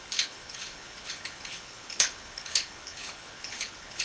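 A hand-twisted grinder mill grinding seasoning over the fish: faint, irregular sharp clicks and crackles, about two a second, the loudest about two seconds in.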